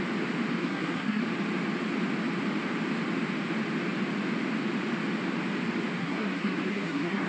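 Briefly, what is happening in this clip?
Steady, even rushing noise of outdoor river-side ambience, with no rise or fall and no distinct events.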